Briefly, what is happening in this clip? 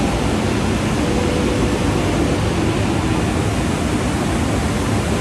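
Sugar mill processing machinery running: a loud, steady mechanical noise, mostly deep rumble, with a faint steady hum through it.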